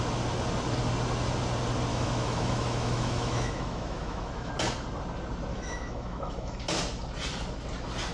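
Kitchenware knocking twice, sharp and short, over a steady kitchen hum whose low drone drops away about three and a half seconds in.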